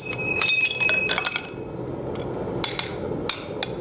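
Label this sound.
hammer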